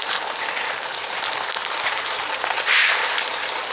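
Footsteps and shuffling on gravel with a steady hiss, a few faint clicks, and a louder short rush of noise about three seconds in.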